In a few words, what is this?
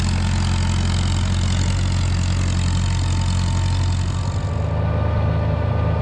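tractor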